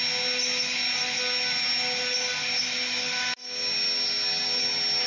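CNC router spindle running at high speed while its carving bit cuts a relief into a wooden door panel: a steady high whine over cutting noise. A little past halfway the sound drops out for an instant and comes back with a slightly changed pitch.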